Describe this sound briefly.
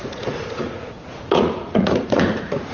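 Clunks and knocks of a plastic and rubber air intake duct being worked loose and pulled out of an engine bay. The knocks are irregular.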